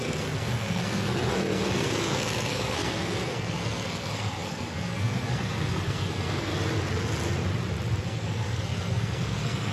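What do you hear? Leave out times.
Many full-size demolition derby cars running and revving hard at once, with occasional crunching collisions between the cars.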